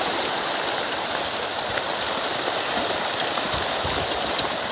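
A dense shoal of farmed pond fish thrashing and splashing at the water's surface as they feed, a steady, unbroken mass of splashing.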